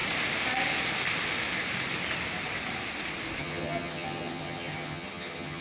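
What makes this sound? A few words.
hiss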